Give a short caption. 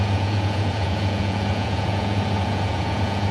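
Taiwanese metal-turning lathe running with its chuck spinning a steel bar: a steady hum.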